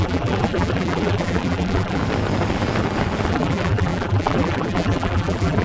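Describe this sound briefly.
DJI Phantom 2 quadcopter's motors and propellers running steadily, heard from the GoPro carried on the drone: a constant hum with a higher whine that wavers now and then, mixed with wind on the microphone.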